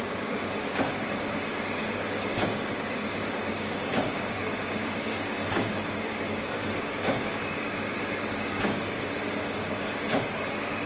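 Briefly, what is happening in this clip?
Spiral paper tube making machine running: a steady mechanical hum and hiss.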